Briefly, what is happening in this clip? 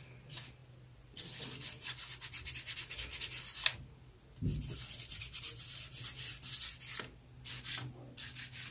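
Charcoal scraping and rubbing on sketchbook paper, faint, in bursts of quick strokes with short pauses between them.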